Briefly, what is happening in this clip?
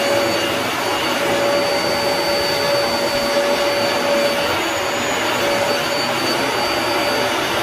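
Upright carpet shampooer running as it is pushed over shag carpet: an even motor and suction rush with a steady high whine.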